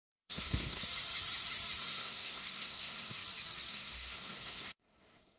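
A steady hiss, brightest in the high range, with a few faint low thumps. It starts abruptly under half a second in and cuts off suddenly about a second before the end.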